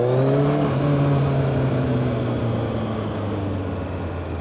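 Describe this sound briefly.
Kawasaki ZZR1100's inline-four engine pulling away and accelerating hard through the gears, each rising run of revs broken by a drop at the shift.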